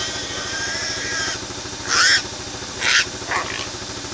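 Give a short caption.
Feral pig squealing again and again while held by the catch dogs.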